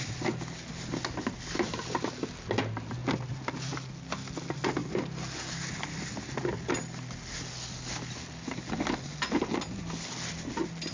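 Irregular clicks, taps and light clatter of kitchen utensils and containers being handled and cleared on a counter, over a steady low hum.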